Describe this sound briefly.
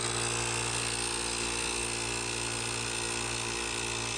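CYCPLUS A5 portable electric air inflator pumping up a football through a needle adapter.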